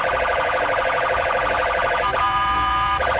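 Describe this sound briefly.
Police siren: a quick rise.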